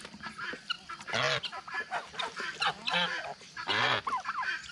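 Domestic geese honking, with two loud honks about one and a half seconds in and about four seconds in, and softer calls from the flock between and after them.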